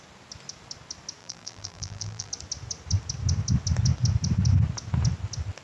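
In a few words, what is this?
animal call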